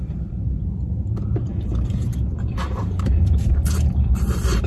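Eating noodles from a plastic takeout tray: a plastic fork scrapes and clicks against the tray, and the mouthful is taken in and chewed, with short irregular clicks and a denser noisy stretch a little past the middle. A steady low rumble runs underneath.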